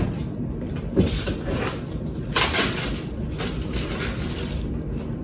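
Packaging rustling and small parts being handled while robot vacuum accessories are unpacked from their box: a run of short rustles, with the loudest burst about two and a half seconds in.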